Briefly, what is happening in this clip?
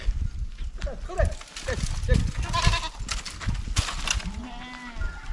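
A herd of goats bleating, short calls scattered through.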